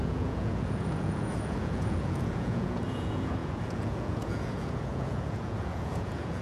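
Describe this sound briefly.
Steady road traffic noise.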